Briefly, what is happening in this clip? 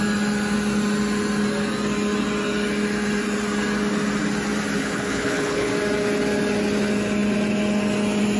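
Roborock S5 robot vacuum running over carpet: a steady hum from its suction fan and brushes, wavering briefly a few times as it works.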